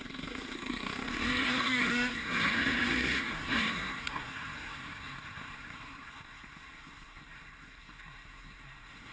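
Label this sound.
dirt bike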